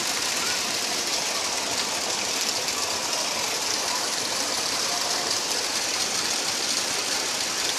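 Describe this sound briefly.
Floodwater rushing steadily, an even hiss of moving water.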